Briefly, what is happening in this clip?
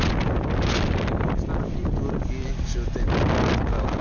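Storm wind gusting hard across the microphone at an open truck-cab window.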